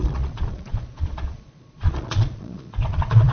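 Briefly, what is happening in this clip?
Typing on a computer keyboard: a run of irregular keystrokes.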